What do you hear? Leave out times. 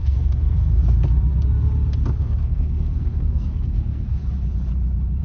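Subaru Impreza wagon's flat-four boxer engine running, heard from inside the cabin as the car is driven a short way.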